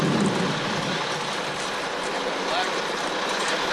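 A running engine, heard as steady background noise that eases slightly over the first two seconds and then holds.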